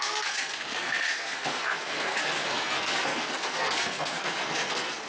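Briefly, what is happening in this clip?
Golf-ball-size hail pelting the house, heard from indoors: a dense, steady clatter of many hard impacts.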